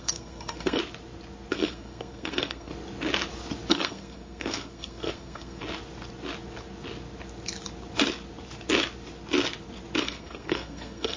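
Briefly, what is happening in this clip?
Close-up crunching and chewing of crisp snacks.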